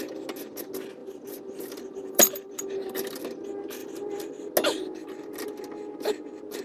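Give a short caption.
Hand tools and metal parts clinking while a rear disc brake caliper is worked on.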